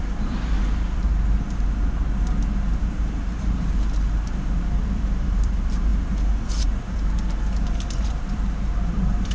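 Car idling at a standstill, heard from inside the cabin as a steady low rumble, with traffic passing on the road outside and a few sharp light clicks.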